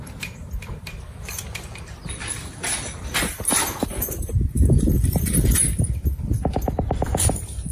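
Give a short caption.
Harnessed mules shifting and stepping on a wooden plank barn floor.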